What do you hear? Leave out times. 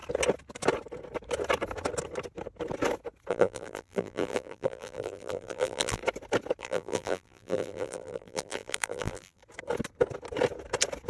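Small parts and tools handled at a workbench while parts are fitted to a clear plastic RC car body: scattered clicks and rustles.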